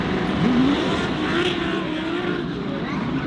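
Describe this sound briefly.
GT3 race car engine held at high revs and blipped up again and again, with tyre squeal, as the car spins donuts.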